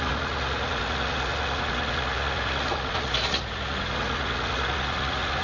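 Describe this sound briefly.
Kubota compact tractor's engine running steadily while its grapple loader sets a log on the sawmill bed.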